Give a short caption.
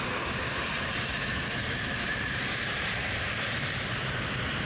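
Aircraft engines running loudly as a plane passes: a steady heavy rumble and rush with a thin high whine that slowly falls in pitch.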